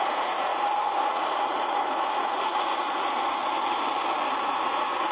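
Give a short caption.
General Electric J79 turbojet of an F-104D Starfighter running on the ground with its characteristic howl: a steady high tone over the jet noise.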